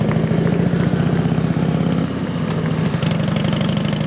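Steady low motor hum, dipping slightly a little over two seconds in.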